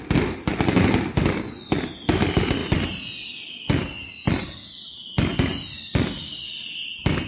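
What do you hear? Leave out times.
Fireworks display: a rapid barrage of bangs.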